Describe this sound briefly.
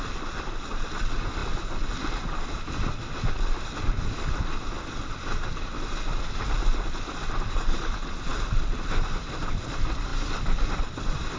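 Wind buffeting the microphone and water rushing and splashing under a kneeboard towed at speed behind a boat, a steady loud hiss with uneven gusts.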